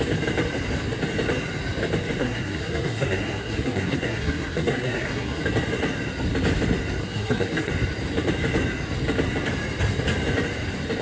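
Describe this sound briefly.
Freight train passing close by.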